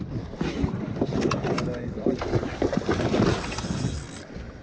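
Wind buffeting the microphone and water washing along a boat's hull at sea, with several sharp clicks and knocks in the middle.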